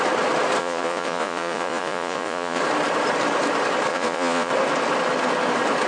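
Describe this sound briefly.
Locomotive running steadily, heard from inside the cab: an even, unbroken engine drone with a few faint clicks.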